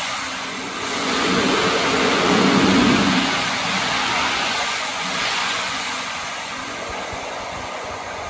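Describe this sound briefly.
A TriMet MAX light-rail train standing at an underground platform with its doors open, its equipment giving a steady low hum over an echoing rumble.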